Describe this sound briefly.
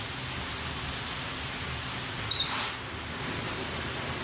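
Motor-driven centrifugal spinner whirling a perforated drum of freshly washed parts, running steadily with a low hum under workshop machine noise.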